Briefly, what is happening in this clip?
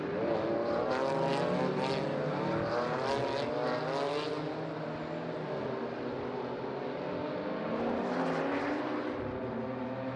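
Several GT4 race cars running together, their engines revving up and down through the gears, with a few sharp cracks.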